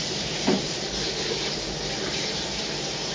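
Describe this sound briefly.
Kitchen tap running steadily into the sink.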